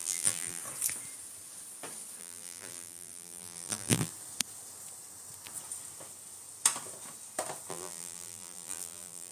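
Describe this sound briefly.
Handling noise.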